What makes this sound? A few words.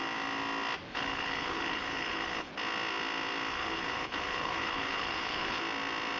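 buzzer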